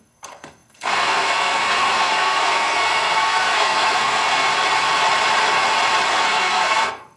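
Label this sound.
coffee grinder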